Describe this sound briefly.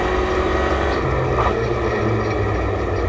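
BMW Compact Cup race car's engine heard from inside the cabin at racing speed, its pitch climbing as it revs up through the gears.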